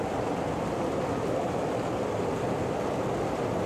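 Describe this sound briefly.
Rain falling steadily during a thunderstorm: an even rushing noise with no breaks.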